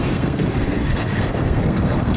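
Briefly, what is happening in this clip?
Steady rumble of a two-wheeler ride through city traffic, with road and engine noise and wind on the microphone, and a few brief high tones.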